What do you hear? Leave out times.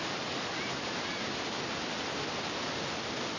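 Waterfall and whitewater rapids pouring over granite, a steady, even rush of water.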